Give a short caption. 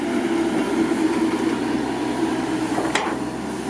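Komatsu tracked excavator's diesel engine and hydraulics running steadily while it digs, with a few sharp knocks as the bucket works the soil.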